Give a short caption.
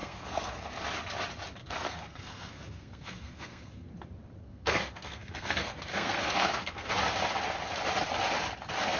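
Thin plastic shopping bag crinkling and rustling in irregular bursts as it is handled.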